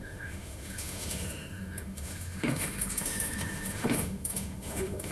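A hand swishing and rubbing poha (flattened rice) in water in a steel pot to wash it: soft wet sloshing, busier and louder with crackly splashes from about two and a half seconds in.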